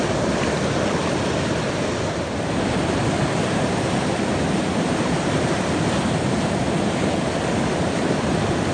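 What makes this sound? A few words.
river rapid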